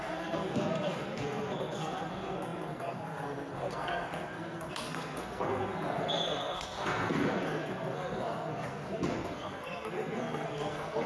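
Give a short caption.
Table tennis rally: a plastic ball clicking off paddles and the table in an irregular series of sharp taps, over the chatter of voices in a large hall.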